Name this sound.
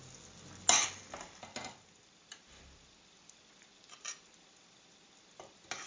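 spoon scraping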